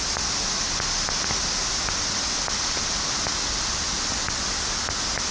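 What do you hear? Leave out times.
Steady high-pitched outdoor hiss with about a dozen sharp clicks at irregular intervals.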